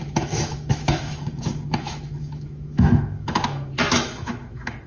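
Kitchen clatter of a spoon clicking and knocking against a glass jar of minced garlic and a frying pan on the stove, with a heavier knock about three seconds in and a ringing clink about a second later, over a faint steady hum.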